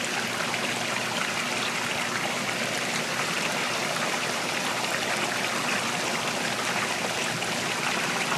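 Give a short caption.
Koi pond water running and trickling steadily.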